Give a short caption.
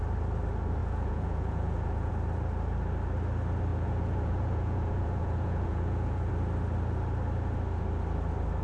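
Cessna 172's piston engine and propeller running with a steady drone.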